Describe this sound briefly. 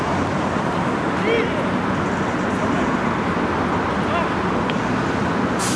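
Outdoor game ambience from a futsal pitch.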